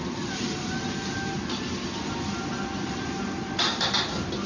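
Commercial gas wok burner running with a steady low rush while food sizzles in the wok. About three and a half seconds in, a quick run of metal clanks from a steel ladle striking the wok.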